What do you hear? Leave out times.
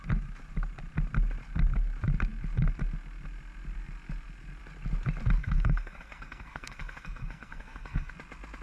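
Rattling knocks and thumps of an off-road bike jolting over a rocky trail, heard through a bike- or helmet-mounted camera, over a steady low rumble of wind on the microphone. The hardest jolts come in clusters.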